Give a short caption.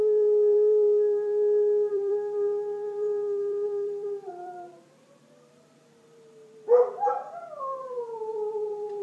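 Border Collie howling in response to a tornado siren: two long howls, each starting high and sliding down to a held low note.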